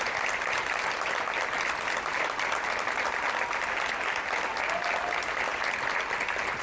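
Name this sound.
audience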